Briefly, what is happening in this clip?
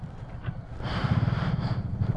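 Motorcycle engine running under the rider with wind noise on the camera microphone, the bike slowing to a stop and idling.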